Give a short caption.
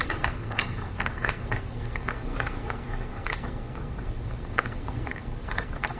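Handling noise from a camera being carried by hand: a scatter of small, irregular clicks and taps.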